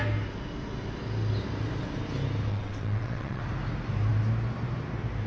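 Outdoor street ambience: a steady wash of road traffic noise with a low rumble that swells and fades, and a brief sharper sound right at the start.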